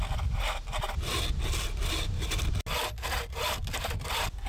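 Hand saw cutting through a log of firewood in steady back-and-forth strokes, about three a second. After a brief break about halfway, the strokes come slightly quicker.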